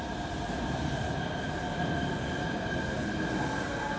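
Chiba Urban Monorail Series 0 suspended monorail train pulling in alongside the platform, running with a steady high whine from its Mitsubishi IGBT VVVF inverter drive.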